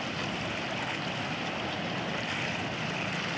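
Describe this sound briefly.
Sea water washing and sloshing around rocks in the shallows, with small waves surging.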